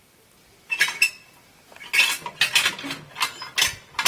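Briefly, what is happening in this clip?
Steel parts of a quick-attach hitch on a tractor's three-point hitch clinking and clanking as they are handled.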